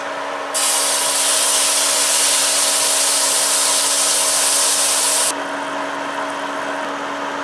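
Water flicked onto a hot PTC-heated steel pan, sizzling in a loud steady hiss that starts about half a second in, after a couple of sharp clicks. A little past halfway the hiss drops to a quieter frying sizzle, as eggs cook in the pan, with a steady low hum underneath.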